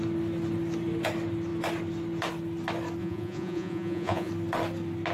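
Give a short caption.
Steel spatula knocking against a non-stick frying pan as thick mashed bhaji is pushed aside, about eight sharp knocks at uneven intervals. A steady hum runs underneath.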